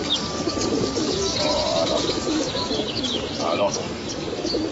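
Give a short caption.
A large flock of racing pigeons cooing together in their transport crates, a dense continuous murmur of overlapping coos, with high bird chirps scattered over it.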